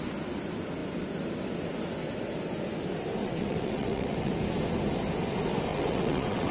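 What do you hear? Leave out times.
Ocean surf breaking and washing up over a dark sand beach.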